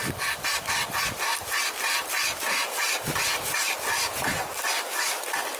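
A flexible pocket saw, pulled back and forth by a ring handle in each hand, cutting through a thin wooden pole. The strokes rasp evenly, about three a second, and stop near the end.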